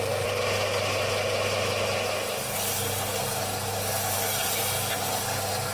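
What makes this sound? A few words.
belt sander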